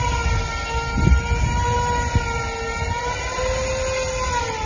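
Aircraft tug's motor whining steadily as it tows the helicopter, the whine's pitch wavering slightly, over a low rumble of wheels rolling on the hangar floor with a few light knocks.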